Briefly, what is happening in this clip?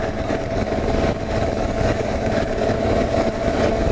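Kawasaki KLR 650's single-cylinder engine running steadily as the motorcycle cruises along, with a constant hum and low rumble.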